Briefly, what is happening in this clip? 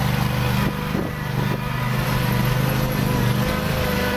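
Kubota T1760 lawn tractor's 18 hp liquid-cooled Kawasaki V-twin engine running steadily.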